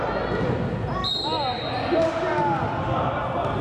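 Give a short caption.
Basketball game sounds in an echoing gym: a ball bouncing on the hardwood court under continuous talking and shouting from players and onlookers.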